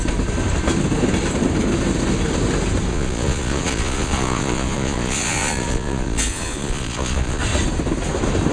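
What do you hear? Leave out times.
Loaded freight-train tank cars rolling past: a steady rumble of steel wheels on rail, with high-pitched wheel squeals that come and go several times.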